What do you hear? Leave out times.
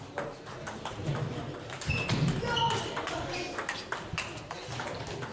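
Table tennis balls clicking off bats and tables in quick irregular succession, the near rally's hits overlapping those from other tables in a large echoing hall.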